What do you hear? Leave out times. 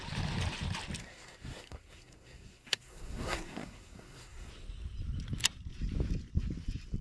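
Lake water sloshing against a fishing kayak's hull, with scattered knocks and swishes from casting and reeling a fishing rod.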